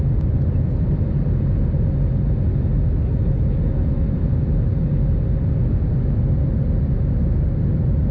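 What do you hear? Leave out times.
Airbus A319 jet engines and airflow heard inside the cabin during the climb after takeoff: a steady deep rumble and rushing hiss, with a faint steady hum over it.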